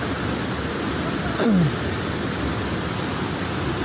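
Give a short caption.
Steady rush of a mountain river running over rocks.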